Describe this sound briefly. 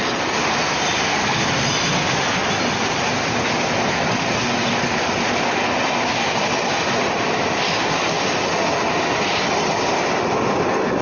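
Diesel passenger train running through a station at speed without stopping.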